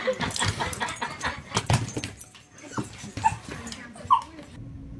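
A dog giving a couple of short whimpering yips amid scattered knocks and clatter, which fall away near the end to a faint steady hum.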